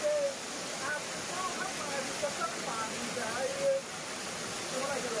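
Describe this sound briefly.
Small waterfall pouring onto rocks, a steady, even rush of water, with men's voices talking over it.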